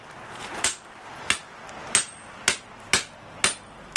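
Hammer blows on the back of an axe-head cutter driven into a glowing iron bloom, cutting the freshly smelted bloom. About eight sharp metallic strikes come at roughly two a second, several with a brief high ring.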